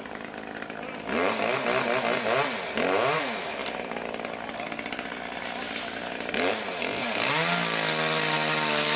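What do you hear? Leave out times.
Small handheld chainsaw revving up in repeated surges as it cuts through limbs of a gum tree, dropping back to a lower running speed between cuts.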